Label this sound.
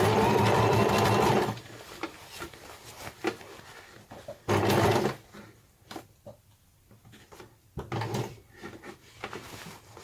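sewing machine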